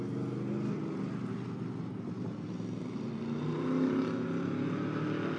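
Stock car's Chevrolet 350 V8 engine running around the oval, its pitch rising and falling and getting louder about four seconds in.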